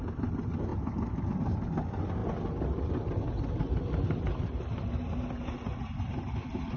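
Manual pallet jack rolling a loaded pallet over rough concrete: a steady, low rattling of its wheels.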